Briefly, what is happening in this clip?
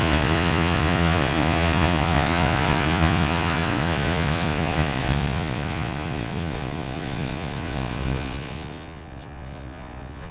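Sanriku Railway diesel railcars pulling away under power: a deep diesel engine rumble with a faint rising whine above it as the train gathers speed.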